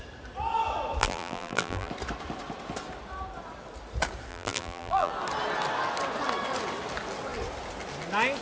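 Badminton rally: sharp cracks of rackets striking the shuttlecock, with court shoes squeaking on the mat. About five and a half seconds in, the point ends and the crowd noise swells before dying down.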